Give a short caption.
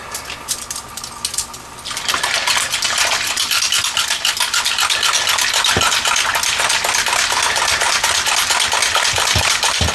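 A cuckoo clock's metal movement being scrubbed by hand in a sink of hot soapy water.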